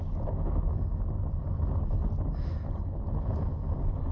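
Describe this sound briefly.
Wind buffeting the microphone: a steady low rumble.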